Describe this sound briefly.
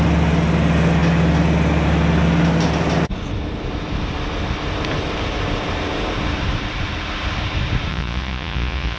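John Deere 4620's six-cylinder diesel engine running steadily under way, heard from just in front of the tractor.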